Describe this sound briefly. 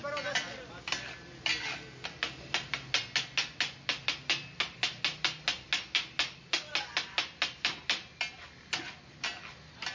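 Two steel spatulas clattering rhythmically on a large flat iron griddle (tawa) as the cook chops and turns brain masala.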